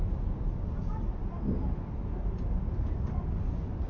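Steady low rumble of room noise with faint, indistinct voices and a few light clicks.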